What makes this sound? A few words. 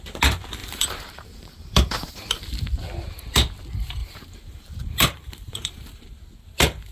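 pickaxe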